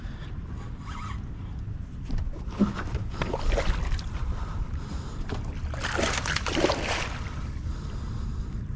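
Hooked largemouth bass splashing at the surface beside a boat, a longer burst around the middle and another near the end, over a steady low rumble.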